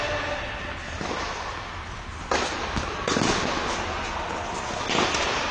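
Tennis ball struck by rackets and bouncing on a hard court during a rally. Each shot is a sharp pop that echoes around a large indoor dome. The hits come a couple of seconds apart, with the loudest pair in the middle.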